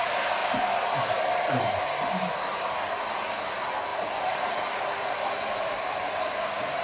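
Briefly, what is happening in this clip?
Handheld hair dryer switched on and blowing steadily during a blow-dry with a round brush.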